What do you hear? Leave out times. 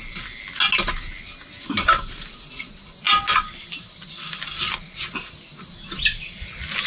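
Steady high insect chirring.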